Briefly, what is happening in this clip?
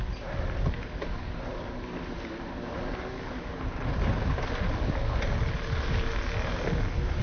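Wind buffeting the microphone of a handlebar-mounted action camera while a mountain bike rolls over a gravel track, with tyre crunch and small rattles of the bike throughout.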